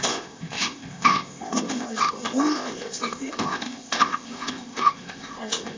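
A metal spatula scraping and clicking against a stainless steel kadai while stirring spices frying in hot oil, which sizzles and bubbles. The strokes come irregularly, several a second, some with a short metallic ring.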